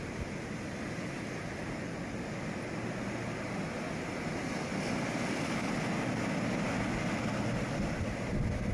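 Steady rushing noise of a passenger train running, heard from on board, with wind buffeting the microphone. It grows louder from about halfway through, with low gusts near the end.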